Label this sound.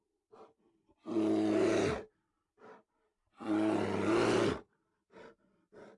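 bear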